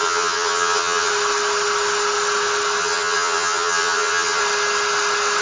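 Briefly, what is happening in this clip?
GP10050 CNC mill's spindle running steadily as its small end mill cuts slots in 1.5 mm brass sheet.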